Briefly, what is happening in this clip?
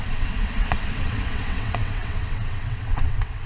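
Wind rushing over the camera microphone in paragliding flight.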